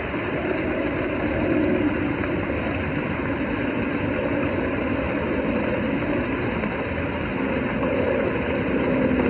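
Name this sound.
hum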